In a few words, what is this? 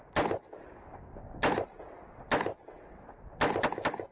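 rifle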